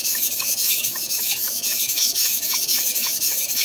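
Stainless steel santoku blade being drawn back and forth across a wet whetstone in quick, even strokes, giving a gritty rasp. The left side of the edge is being ground to raise a burr.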